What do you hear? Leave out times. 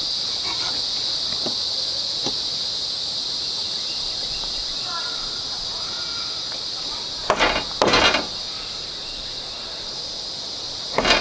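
A hand tool striking wood in irregular bursts of sharp blows.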